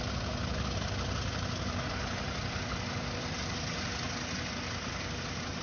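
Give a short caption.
Two Class 50 diesel locomotives with English Electric 16-cylinder engines under power as they pull away, a deep engine rumble with a steady whine.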